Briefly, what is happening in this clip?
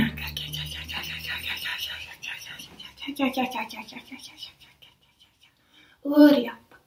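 A woman's voice whispering and breathily vocalizing wordless light-language syllables.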